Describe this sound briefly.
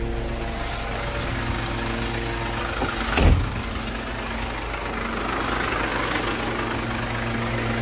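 Mercedes Sprinter 513's diesel engine running steadily.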